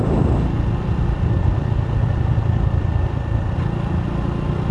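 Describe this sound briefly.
Motorbike running steadily along the road, with a continuous low engine rumble and road noise.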